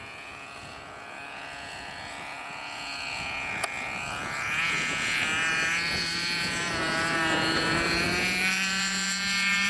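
Radio-controlled flying lawnmower model's motor and propeller whining, growing steadily louder as the model comes down low and close over the grass. Its pitch sags and then rises again near the end.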